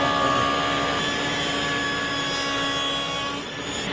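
Table saw running steadily while a cedar board is fed across it to cut dados, a constant whine of several held tones that drops away about three and a half seconds in.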